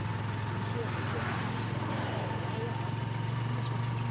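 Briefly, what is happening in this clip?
Engine of a road vehicle running steadily while under way, with wind and road noise.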